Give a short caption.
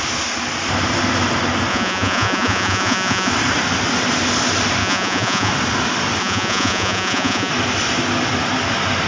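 Boatyard work noise: steady mechanical noise with frequent short, sharp metallic knocks.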